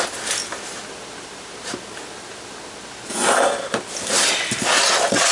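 Pencil scratching briefly along a ruler on cardstock at the start, then after a quiet stretch, cardstock sliding and rustling on a tabletop with a few light taps as the ruler and pencil are set down.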